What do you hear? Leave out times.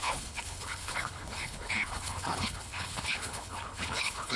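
German Shepherd dogs playing and giving rough vocal noises in four bouts.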